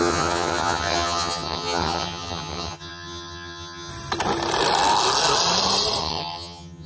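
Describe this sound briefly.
Radio-controlled model snowmobile running over a thin layer of snow on grass and paving: its motor and track whir and scrape, rising and falling several times as it drives toward and away from the microphone.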